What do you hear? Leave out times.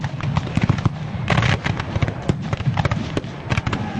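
Black-powder musket fire from Civil War reenactors' battle lines: a dense, continuous crackle of scattered shots.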